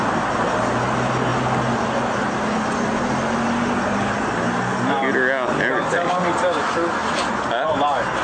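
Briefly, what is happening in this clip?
Steady street traffic noise.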